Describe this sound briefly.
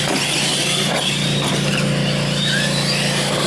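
Radio-controlled monster trucks racing on a concrete floor: electric motors whining up and down in pitch as the throttle is worked, with repeated sharp knocks and clatters as the trucks hit ramps and land.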